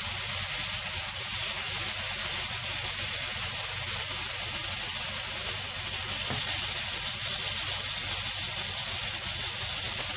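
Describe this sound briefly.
Pork tenderloin pieces frying in a pan, a steady high sizzle, with a few faint clicks as metal tongs turn the meat.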